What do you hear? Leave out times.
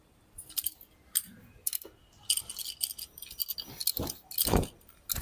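Wet laundry being hung on a clothesline: clothespins clicking and rattling, and a wet cloth shaken out with a few sharp flaps.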